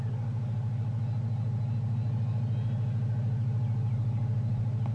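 EMD WDP4D diesel locomotive's two-stroke V16 engine running with a steady, fast low throb, growing slightly louder.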